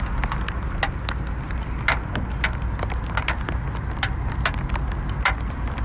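Scattered light raindrops ticking irregularly on a clear plastic food-box lid near the microphone, one sharper tick about five and a half seconds in, over a steady low hum.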